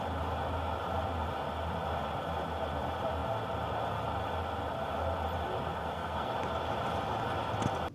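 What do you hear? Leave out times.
A stopped car's engine idling steadily, heard through the dashcam inside the cabin.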